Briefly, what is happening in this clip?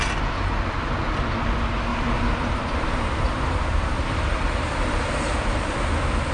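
Steady low rumble of city traffic.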